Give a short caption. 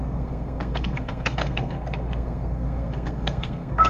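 Typing on a keyboard: scattered, irregular key clicks.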